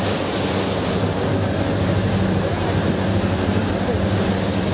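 Large radiator cooling fans running: a steady, loud rush of air over a low, even hum.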